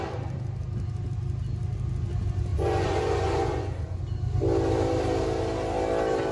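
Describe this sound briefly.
Approaching diesel freight locomotive sounding its multi-tone air horn.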